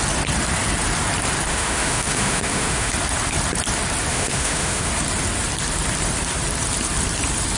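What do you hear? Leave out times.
Steady rain hissing, with individual drops ticking sharply here and there.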